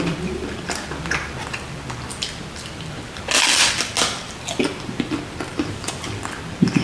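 A paper-thin, crunchy wafer snapping as it is bitten: a sharp crunch about three and a half seconds in and another near the end, with soft chewing between.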